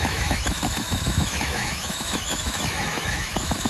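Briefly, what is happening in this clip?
Cordless drill spinning a steel ice auger down through thick lake ice.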